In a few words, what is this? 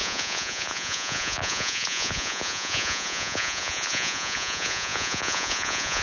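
rain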